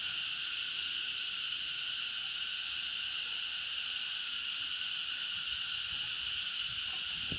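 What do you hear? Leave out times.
A loud, steady, high-pitched chorus of insects droning without a break in the trees.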